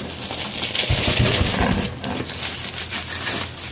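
Deco mesh rustling and crinkling as it is scrunched into a poof and twisted into a pipe cleaner on a wreath frame, with a few soft knocks just after a second in.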